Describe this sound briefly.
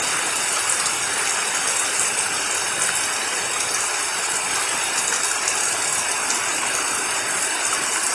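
Heavy rain pouring down on trees and ground: a loud, steady, dense hiss with a fine crackle of drops.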